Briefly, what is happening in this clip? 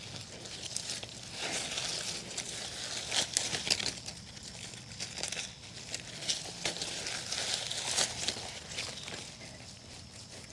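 Gloved hands packing dry soil around a transplanted hydrangea's root ball: irregular soft rustling and crinkling, with leaves brushing against the hands and arms.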